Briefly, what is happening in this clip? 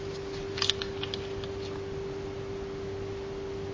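Small hard clicks from handling the plastic and metal mounting clip at the rear of a Fizik saddle.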